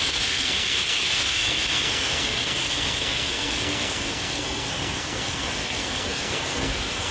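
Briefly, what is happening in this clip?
Steam hissing from 3801, a New South Wales C38-class steam locomotive, with a low rumble beneath.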